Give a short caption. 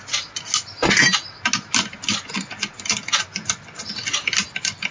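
Small metal parts clicking and clinking against an alternator housing as it is put back together by hand: screws and washers are picked up and set down and the through-bolts are threaded in loosely. The knocks come at irregular intervals, with a few louder clanks along the way.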